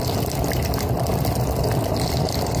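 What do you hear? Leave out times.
Pot of hare stew simmering: a steady bubbling of the cooking liquid under the meat and vegetables.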